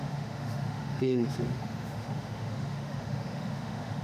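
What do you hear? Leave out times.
Steady low mechanical hum, like a fan or motor running.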